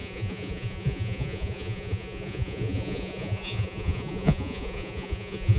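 Steady low rumble of a moving passenger train, heard from inside a sleeper coach, with one sharp click about four seconds in.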